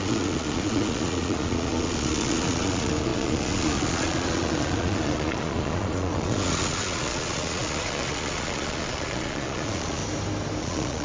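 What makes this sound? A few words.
street sweeper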